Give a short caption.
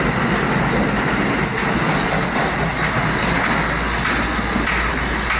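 R160B subway train departing.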